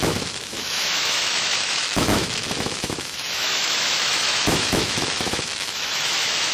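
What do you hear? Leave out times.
Red Wire Fat Tail Spyder 100-shot compound firework cake firing in rapid succession: repeated shots of thick-tailed shells and loud spider bursts over a continuous hissing crackle.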